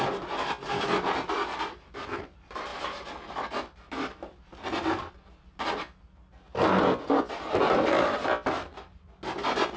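A hand file scraping in repeated rasping strokes along the epoxy-coated wooden edge of a kayak cockpit, knocking down lumps along the rim. The strokes come irregularly, with a brief pause about five and a half seconds in.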